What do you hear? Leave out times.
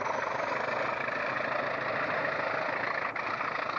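Pair of British Rail Class 20 diesel locomotives running, their English Electric turbocharged engines giving a steady high whistle over the engine note.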